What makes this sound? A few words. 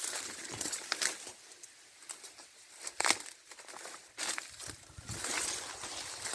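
grass rustling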